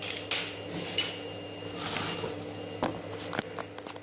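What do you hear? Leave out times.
Handling noises as a freshly printed ABS part is lifted out of a 3D printer enclosure and set down.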